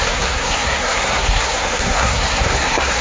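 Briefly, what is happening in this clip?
Fast-flowing floodwater rushing down a street: a steady rush of water.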